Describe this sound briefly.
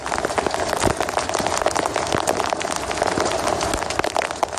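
Rain falling on a sailboat's deck, with water dripping off the boom: many irregular sharp drop hits over a steady hiss.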